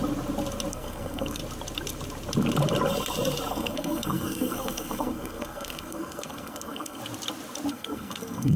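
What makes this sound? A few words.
scuba bubbles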